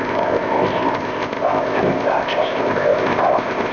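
A talk-radio voice from the car's radio, the words indistinct, over steady road noise in the moving car's cabin.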